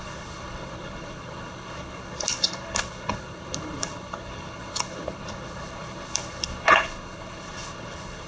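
Handling of paper pieces: scattered light clicks and paper rustles, with one sharper tap about six and a half seconds in.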